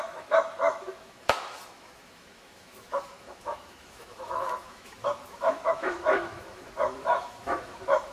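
Rhythmic grunting barks of the howler-monkey kind: a quick run of about five barks at the start, a sharp click about one and a half seconds in, then a longer, uneven run of barks from about two and a half seconds in.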